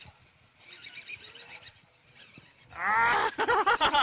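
Fairly quiet for about three seconds, then loud, drawn-out wordless yelling and whooping from onlookers cheering on a tug-of-war.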